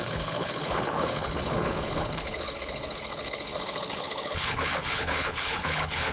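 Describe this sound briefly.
Hand saw cutting across a wooden plank, in quick, rhythmic back-and-forth strokes.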